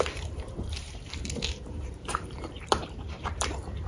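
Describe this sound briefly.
Close-up eating sounds of two people eating KFC-style fried chicken drumsticks: faint, irregular crunches as the crispy breaded skin is bitten, with wet chewing between them.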